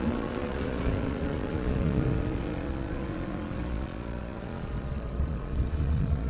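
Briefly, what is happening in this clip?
The OS 95 four-stroke glow engine and propeller of a radio-controlled de Havilland DH.60 Gipsy Moth model running steadily in flight.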